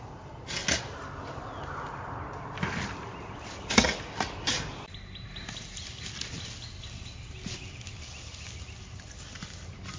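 Dry leaf litter rustling and crunching with scattered knocks and scrapes as crumbly rotted wood is gathered into plastic buckets, then footsteps through the leaves as the buckets are carried off. The loudest sound is a sharp knock about four seconds in.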